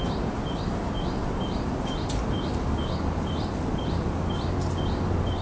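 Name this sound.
bird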